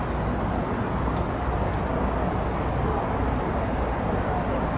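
Steady outdoor background noise, an even rush with a faint high whine running through it.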